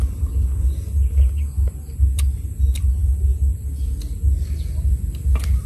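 Wind buffeting the microphone in an uneven low rumble, with a few sharp clicks of a small knife cutting into young green mango.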